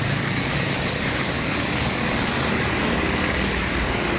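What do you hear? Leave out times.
Steady hum of city road traffic with motorcycle and car engines.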